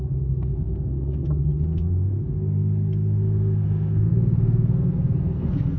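Nissan 370Z's 3.7-litre V6 engine pulling hard, heard from inside the cabin. Its note steps up about one and a half seconds in and climbs slowly, then dips briefly near the end before rising again.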